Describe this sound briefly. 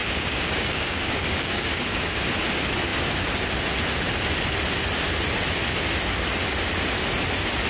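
Water rushing over low waterfall cascades and rapids on rock ledges, a steady loud roar. Its loudness jumps up or down abruptly a few times.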